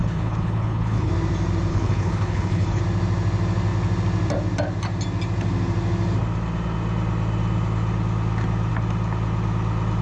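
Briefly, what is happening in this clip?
Tow truck engine running steadily.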